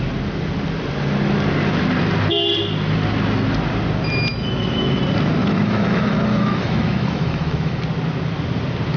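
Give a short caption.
Steady road-traffic noise with about five short vehicle horn toots scattered through it.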